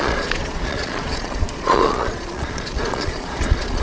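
Mountain bike being ridden over a rough dirt trail: uneven rattling and knocking from the bike over bumps, with low rumble and a louder burst about two seconds in.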